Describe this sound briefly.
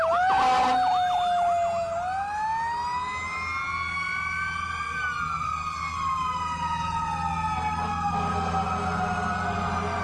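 Fire truck sirens.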